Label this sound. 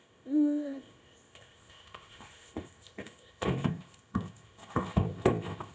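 kitchen utensils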